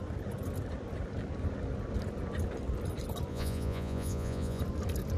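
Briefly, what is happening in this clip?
Dog tags and leash hardware jingling lightly in scattered clinks, over a steady low rumble.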